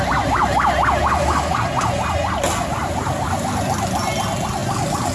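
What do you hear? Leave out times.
Street traffic rumbling.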